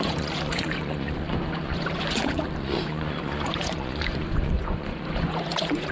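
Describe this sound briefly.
Double-bladed kayak paddle strokes.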